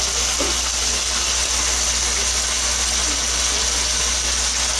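Ground beef sizzling steadily in a frying pan, over a low steady hum.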